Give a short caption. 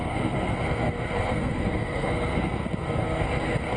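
Motorcycle engine pulling up through the gears.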